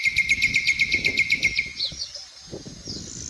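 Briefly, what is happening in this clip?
Wild birds singing and calling.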